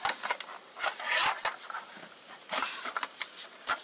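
Aluminium Raichou hangou mess tin's lid clacking and scraping against the pot and its wire bail handle, a string of short clicks and rattles as it is pushed and turned to fit. The lid is on the wrong way round and will not seat properly.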